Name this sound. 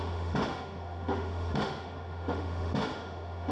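pile driver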